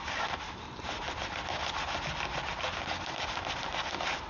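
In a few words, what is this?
wheel scrubbing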